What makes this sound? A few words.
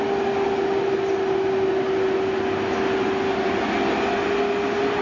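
truck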